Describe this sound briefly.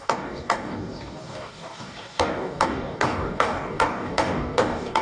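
Hammer driving nails into a wooden roof brace: sharp knocks in runs of several quick blows, with short pauses between runs.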